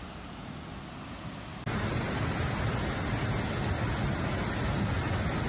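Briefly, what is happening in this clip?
Waterfall rushing steadily.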